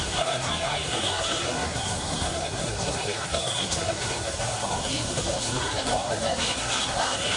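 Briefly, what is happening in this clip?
A woman talking into a microphone, with steady street traffic rumbling behind.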